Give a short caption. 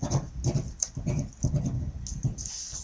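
Pen scratching on paper in a quick run of short, uneven strokes as a signature is written by hand.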